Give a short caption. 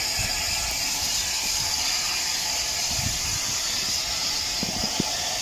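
Steady hiss of escaping steam from a distant steam locomotive.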